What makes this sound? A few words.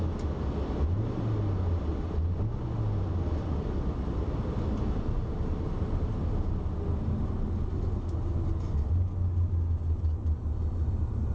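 rotary engine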